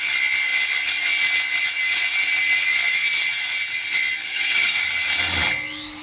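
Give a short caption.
Handheld rotary grinder with a burr grinding through the steel wall of an LPG gas cylinder, opening up a ring of drilled holes into one hole. It runs with a high steady whine, and is let off briefly several times, its pitch falling and rising again as it slows and spins back up.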